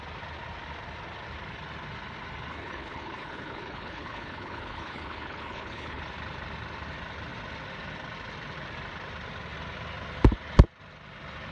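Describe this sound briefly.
Scania P230 street-sweeper truck's diesel engine idling steadily.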